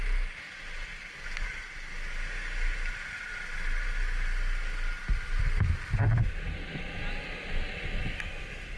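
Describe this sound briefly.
Scooter ride on a wet road in the rain: a steady hiss of tyre spray and wind over a low rumble, with a few sharp ticks.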